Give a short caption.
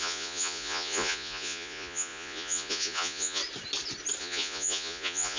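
Scattered light clicks and knocks of hands handling parts, clamps and wiring on a motorcycle.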